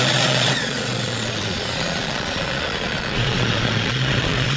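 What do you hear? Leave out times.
Diesel engines of hot farm class pulling tractors running at full power while hauling a weight-transfer sled, heard as several short clips cut together.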